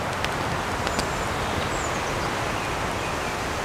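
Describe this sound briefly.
Steady rain falling in woodland, an even hiss with a few light ticks scattered through it.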